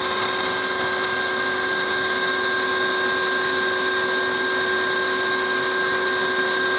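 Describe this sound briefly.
Full-feed combine harvester running steadily while its unloading auger pours paddy grain out: a loud, even machine drone with several steady whining tones over it.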